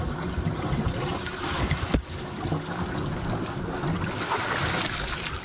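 Canal water sloshing and trickling as a boat hook drags clumps of waterweed up out of the water beside a boat's hull, with a single sharp knock about two seconds in.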